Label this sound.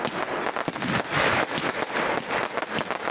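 fireworks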